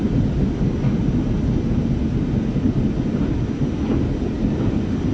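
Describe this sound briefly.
R44 subway train running along the track.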